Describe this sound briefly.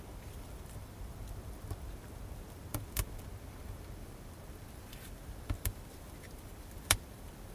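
Dry kindling and a small wood fire crackling and snapping in irregular sharp cracks as thin sticks are fed into the flames.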